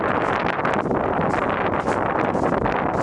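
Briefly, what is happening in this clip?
Wind on the camera's microphone: a loud, steady rushing noise.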